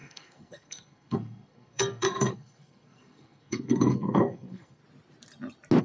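Glass clinking and knocking as a glass separatory funnel is seated in a metal support ring and a glass flask is set beneath its stopcock, in several short bursts with the sharpest knock near the end.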